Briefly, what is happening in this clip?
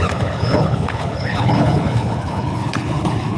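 Hoe blade chopping into thick wet mud, giving irregular sharp wet slaps and smacks, with birds calling in the background.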